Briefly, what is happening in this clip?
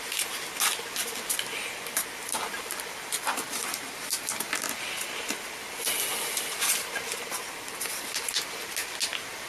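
Origami paper being folded and creased by hand: soft, scattered crisp paper crackles and ticks.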